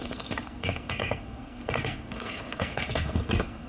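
Handling noise: a run of light, irregular clicks and taps, about fifteen over four seconds.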